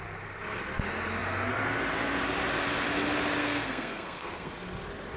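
A motor vehicle passing close by on the road: engine and tyre noise swell about a second in, hold for about three seconds and fade away. A sharp click comes near the start of the swell.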